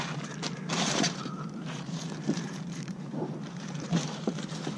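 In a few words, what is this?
junk handling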